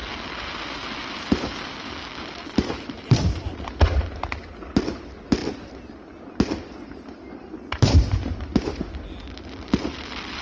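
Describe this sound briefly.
New Year's fireworks going off: a dozen or more sharp bangs of bursting shells at irregular intervals, some close together, over a steady hiss between them.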